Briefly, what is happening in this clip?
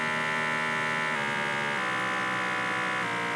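Pulse-driven coil on a five-coil core singing a buzzing hum made of many tones.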